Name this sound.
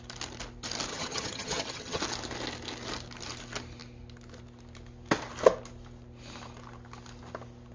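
plastic bag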